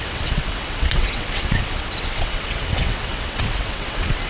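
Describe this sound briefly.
Footsteps on wooden deck boards and boardwalk: a person walking, each step a dull thud.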